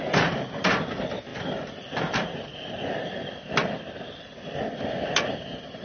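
About five sharp metallic clinks and knocks as a yellow aluminium pot of kimchi is set on a portable gas stove and handled, over a steady hiss.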